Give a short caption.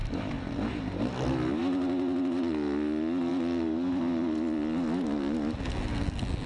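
Motocross bike engine heard up close from the rider's onboard camera, revving up and dropping off again and again as the throttle is opened and shut through the corners.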